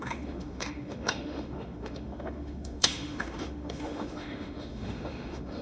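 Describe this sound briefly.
Close-miked chewing of a homemade Chipotle-style bowl.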